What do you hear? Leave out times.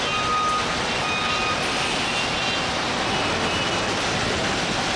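Dense, slow road traffic with bus, truck and car engines and tyres running together.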